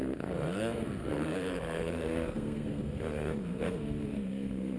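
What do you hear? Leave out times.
Dirt bike engine heard up close from the rider's helmet, revving up and dropping back over and over as the rider accelerates, shifts and backs off around the track.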